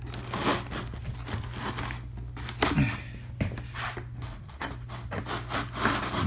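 Clear plastic blister packaging being cut with a knife and handled, giving irregular crackles, crinkles and scrapes.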